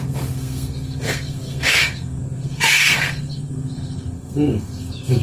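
Several short puffs of breath blown through a long slotted metal gas-boiler burner tube to clear it of dust. The last one and a half, about one and a half and two and a half seconds in, are the loudest. A steady low hum runs underneath.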